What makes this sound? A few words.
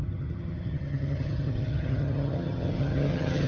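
dirt bike engine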